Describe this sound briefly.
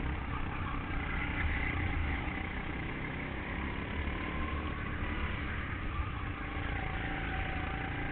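Go-kart engine heard from the kart's own onboard camera while racing, its pitch slowly rising and falling through the corners over a steady rushing noise.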